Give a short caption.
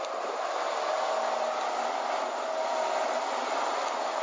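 Diesel tipper lorries running on sandy ground.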